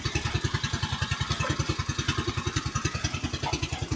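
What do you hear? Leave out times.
Small motorised fishing boat's engine running steadily, with a fast, even beat.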